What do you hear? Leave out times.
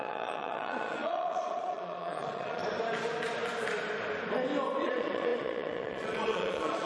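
Basketball bouncing on a gym floor, about six separate echoing thuds.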